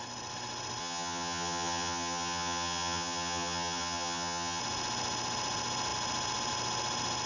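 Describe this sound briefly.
Antique Allis-Chalmers 10 hp three-phase electric motor starting on a phase converter.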